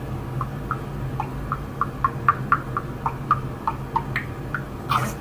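Male budgerigar chattering in a string of short, high chirps, about two or three a second, with a louder burst near the end.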